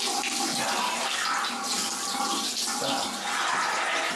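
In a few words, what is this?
water tap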